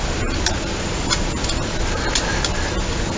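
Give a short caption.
Irregular small plastic clicks and ticks of a fan's LED cable and plug being handled and wiggled at its connector inside a running PC case.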